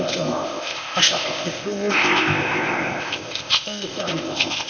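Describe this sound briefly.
Indistinct talking, with light clicks of carabiners and metal rope-access hardware being handled.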